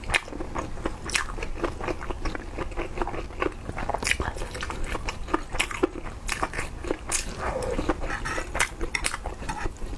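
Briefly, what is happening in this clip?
Mouth sounds of eating sauce-coated enoki mushrooms: wet chewing and slurping of the strands.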